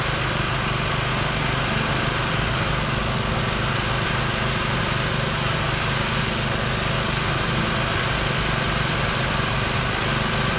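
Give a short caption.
Small gas engine of an airless line-striping paint sprayer running steadily, with the even hiss of paint spraying from the hand gun.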